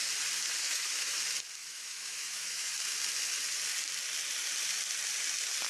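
Chicken breasts sizzling as they fry in a stainless steel skillet: a steady hiss that drops suddenly about one and a half seconds in, then slowly swells again.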